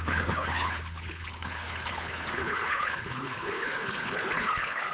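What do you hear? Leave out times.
Water splashing and trickling as a Vanquish VS4-10 Pro RC crawler drives through a shallow creek, its tyres churning the water. Under the splashing, the electric drivetrain whines, wavering up and down in pitch as the throttle changes.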